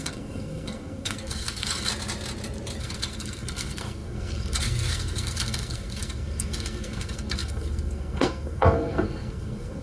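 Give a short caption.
Kosher salt sprinkled by hand onto the scored skin of a raw pork shoulder: a soft rustling patter in several waves.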